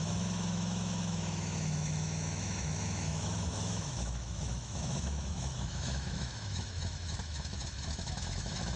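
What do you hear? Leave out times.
Modified off-road jeep's engine running loud and close, revving up and down repeatedly as the rig crawls over boulders.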